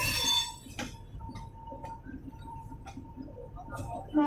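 Train rolling through a station yard with a low rumble and a few wheel clicks. A brief high-pitched horn toot sounds just after the start, and a longer, steady train horn blast begins near the end.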